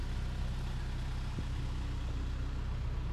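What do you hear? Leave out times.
Cable ferry's engine running with a steady low drone while the ferry crosses the river.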